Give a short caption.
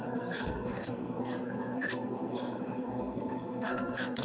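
A raw carrot being peeled by hand with a small blade: many quick, irregular scraping strokes as strips of skin come off. A steady low hum runs underneath.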